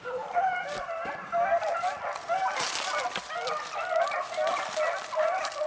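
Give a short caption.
A pack of beagles baying together, many overlapping voices crying without a break: hounds giving tongue as they run a rabbit's track.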